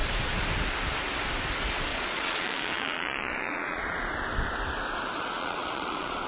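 A steady rushing noise like surf or wind. It brightens over the first second, slowly dulls for several seconds, then brightens again near the end.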